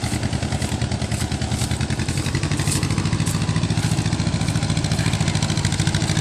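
Small tractor engine running steadily with a rapid, even beat, growing a little louder.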